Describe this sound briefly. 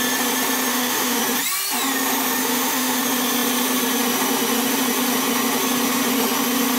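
Electric chainsaw running under load in a homemade chainsaw mill, ripping lengthwise through a log with a steady high whine.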